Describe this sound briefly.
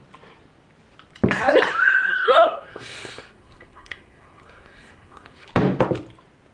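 A person coughing in several separate fits.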